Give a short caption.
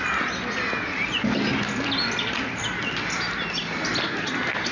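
Many small birds chirping and twittering continuously.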